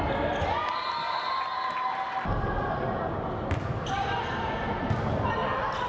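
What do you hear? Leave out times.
A volleyball being struck during serves and rallies, with sharp ball-hit impacts scattered throughout. Players and spectators shout and call over the top.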